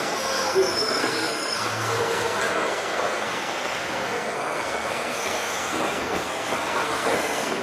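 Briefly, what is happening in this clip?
Radio-controlled cars driving around an indoor hall track: steady running and tyre noise, with motor whines that rise and fall a few times as they speed up and slow down, echoing in the large hall.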